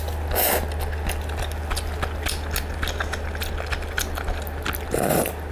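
Close-up mukbang eating: udon noodles slurped at the start and again about half a second in, then chewing with many small wet mouth clicks, and another short slurp about five seconds in.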